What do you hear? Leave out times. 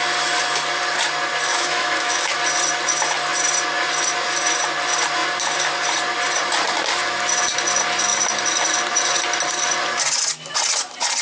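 A small high-speed rotary tool runs steadily, cleaning the steel teeth of a pipe-vise jaw.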